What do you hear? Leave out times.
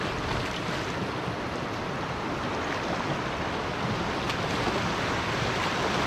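River rapids rushing steadily around a canoe running whitewater.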